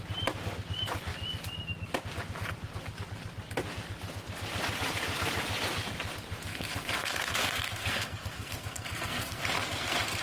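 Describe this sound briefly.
Machete chopping into a banana plant.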